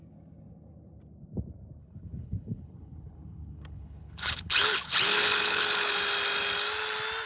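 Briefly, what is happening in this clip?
Cordless drill-driver driving screws to fasten a door hinge into a wooden door edge.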